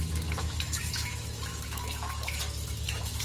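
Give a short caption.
Distilled flush water dripping from a radiator's open drain plug, over a steady low hum.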